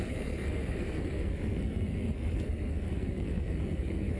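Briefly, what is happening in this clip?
Steady drone of a jump plane's engines and airflow heard from inside the cabin in flight.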